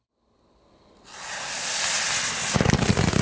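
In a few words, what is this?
thermite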